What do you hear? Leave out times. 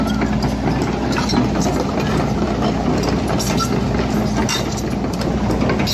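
Heavy machinery running: a steady mechanical drone with a low hum and frequent small clicks and rattles.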